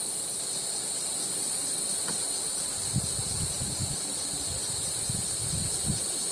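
Steady, high-pitched insect chorus droning without a break in the bush. From about two and a half seconds in there are soft, irregular low rustles.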